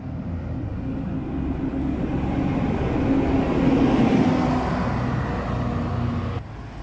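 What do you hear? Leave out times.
A city bus passing close by on a street.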